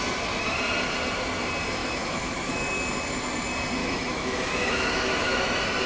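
Steady machine whir with several high whining tones over it; a further whine rises in pitch about four and a half seconds in.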